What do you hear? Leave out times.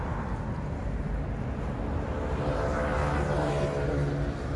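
City street traffic: a steady rumble of engines and tyres, with a city bus passing close by.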